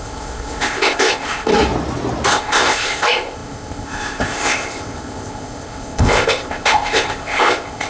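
Metal pans clattering and knocking together with a short metallic ring as they are handled and pulled out. The clatter comes in two bursts: a second or so in, and again around six and a half seconds in.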